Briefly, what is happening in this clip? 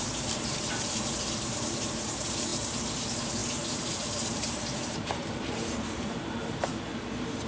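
Water running steadily from a kitchen tap into a sink, with a few light clicks.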